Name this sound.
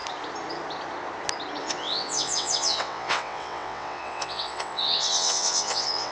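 songbird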